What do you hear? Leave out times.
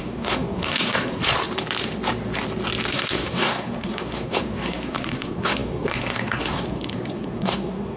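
Pink slushie bead slime being pressed, squished and stretched by hand.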